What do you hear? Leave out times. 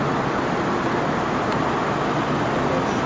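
Road traffic noise: a car moving through city streets with a low engine hum.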